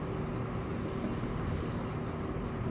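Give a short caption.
Steady machine hum with a rushing background noise, unchanging throughout, with a couple of faint light ticks.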